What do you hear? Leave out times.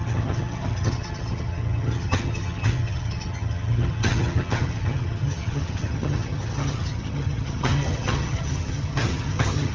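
Freight cars of a slow-moving train rolling past with a steady low rumble.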